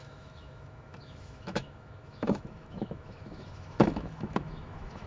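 A handful of sharp clicks and knocks from glass apparatus and its fittings being handled with gloved hands, the loudest about three and a half seconds in, over a faint steady hum.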